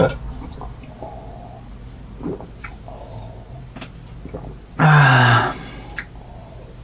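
Small sips and swallows from a mug, then one loud burp a little past halfway, about half a second long, with a low pitch that falls.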